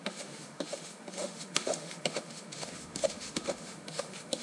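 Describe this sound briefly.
Wooden pestle pounding and stirring a wet fermented-soybean chili paste in a mortar.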